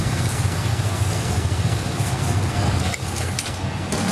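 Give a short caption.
Steady low rumble of road traffic.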